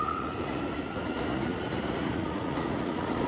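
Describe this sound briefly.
New York City Subway train pulling out and passing.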